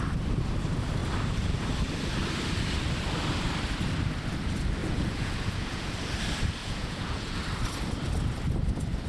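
Wind buffeting the microphone while riding a bicycle, a steady low rumble with a rushing hiss, along with the tyres rolling on an asphalt cycle path.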